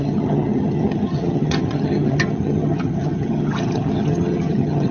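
Gas burner under a large cooking pot running with a steady low roar, with a few light clicks about one and a half, two and three and a half seconds in as raw chicken pieces are set into the curry.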